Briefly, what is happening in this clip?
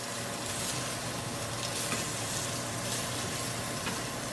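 Venison steaks sizzling steadily in a hot frying pan, the sizzle that shows the pan is hot enough.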